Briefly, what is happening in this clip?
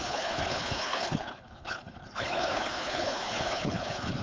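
Brushless electric RC buggy (HPI Trophy Buggy Flux on a 3S LiPo) under hard throttle: the motor whines and the spinning tyres scrub and spray dirt.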